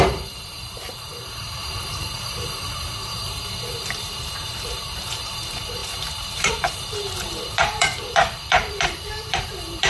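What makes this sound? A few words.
spoon and saucepan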